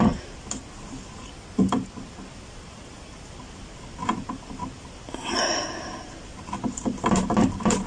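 A quick run of light taps, about six a second, starting near the end: a fine paintbrush dabbing acrylic paint onto the portrait board. Before that, only a few faint scattered ticks.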